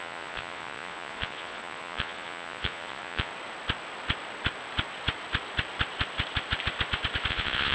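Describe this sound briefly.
Male ruffed grouse drumming on a log with its wings.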